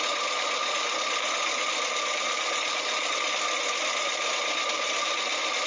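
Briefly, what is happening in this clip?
PM Research No. 7 model steam engine running steadily on steam from a copper boiler.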